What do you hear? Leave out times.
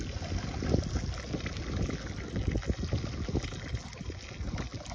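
Runny masonry repair grout pouring from a plastic bucket and slopping over a steel stanchion's base plate around its bolts, with wind rumbling on the microphone.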